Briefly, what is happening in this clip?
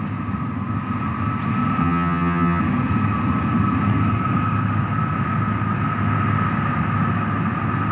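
Jet engine running.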